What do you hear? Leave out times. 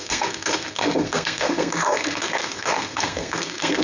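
Metal spoon stirring and scraping chopped coconut as it fries in coconut oil in a metal pan: a quick, irregular run of clinks and scrapes over a light sizzle.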